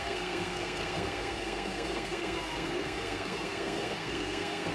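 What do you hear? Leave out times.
Geeetech MeCreator 2 3D printer running mid-print: a steady mechanical whir and hum from its fans and moving print head.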